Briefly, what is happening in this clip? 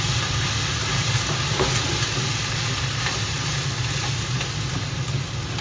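Cabbage sizzling as it is stir-fried in a frying pan, with a utensil stirring and scraping against the pan.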